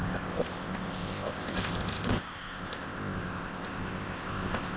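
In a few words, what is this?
traffic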